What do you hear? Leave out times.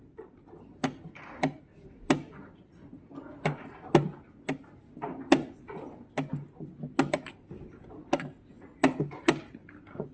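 Plastic chess pieces set down on the board and the chess clock's buttons slapped in quick succession during fast blitz play.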